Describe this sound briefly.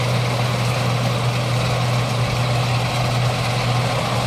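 Chinese-made '120' rice combine harvester running steadily while cutting rice: an unbroken low engine drone with a dense, even mechanical noise above it.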